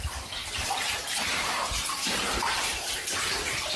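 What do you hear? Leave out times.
Footsteps splashing through shallow running water in a flooded mine tunnel, with the stream trickling around them.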